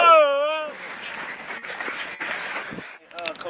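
A football team breaking the huddle with one loud shout in unison on the count of three. The shout is held for about a second and trails off, leaving a softer open-air hubbub. A voice starts talking near the end.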